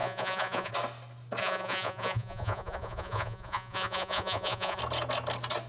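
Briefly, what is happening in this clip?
Socket wrench ratchet clicking in quick runs as the bash plate's 12 mm bolts are undone.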